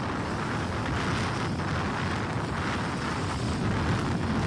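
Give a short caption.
Radio-controlled racing speedboat running flat out across the water, its engine heard as a steady, loud noise, mixed with wind buffeting the microphone.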